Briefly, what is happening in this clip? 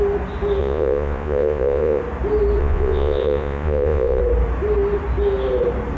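Oriental turtle dove cooing.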